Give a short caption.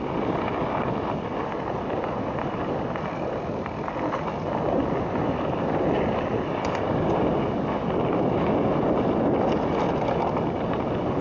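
Wind rushing over an action camera's microphone as a mountain bike rides down a dirt singletrack, with the rumble of the tyres on the trail, growing steadily louder as the bike picks up speed.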